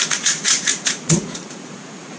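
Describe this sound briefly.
Thunderclap v3 M 3x3 speedcube being turned fast, a rapid plastic clicking and clacking in bursts with short pauses, broken by a few dull thumps against the desk or timer.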